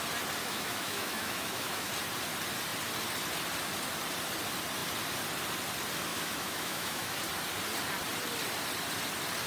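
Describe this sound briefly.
Heavy rain falling steadily on roofs and paved ground: a dense, even hiss of a downpour that stays the same throughout.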